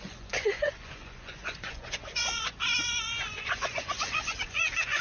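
Red fox making high-pitched warbling, cackling calls in short bouts, the loudest about halfway through and again near the end, while its belly is scratched, with the rustle of it squirming in dry leaves.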